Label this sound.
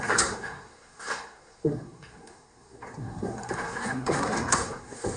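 thickness planer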